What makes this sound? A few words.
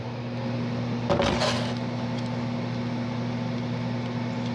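furnace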